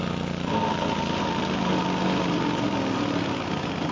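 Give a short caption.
Tracked remote-control brush mower with a Honda iGXV800 V-twin petrol engine running hard while its rotary blade cuts into gorse.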